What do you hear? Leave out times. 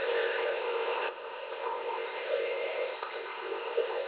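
Icom IC-718 receiver tuned to an AM shortwave broadcast at 5985 kHz, giving out loud, hissy band noise with a thin steady whistle.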